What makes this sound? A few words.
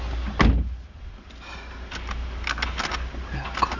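car door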